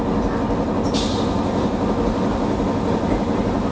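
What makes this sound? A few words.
air gun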